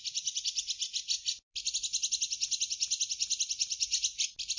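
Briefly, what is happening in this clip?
Grey-cheeked bulbul (cucak jenggot) calling in long runs of very rapid, densely repeated high notes, broken by a few short pauses.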